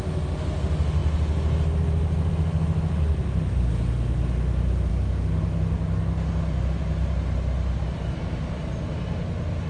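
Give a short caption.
Volvo B10TL double-decker bus's diesel engine and drivetrain running while the bus drives, heard from inside the upper deck as a steady low rumble.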